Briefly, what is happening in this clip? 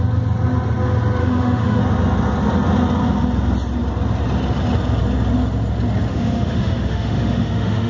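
A freight train passing close by, led by a GE ES44AC and an EMD SD70ACe diesel locomotive.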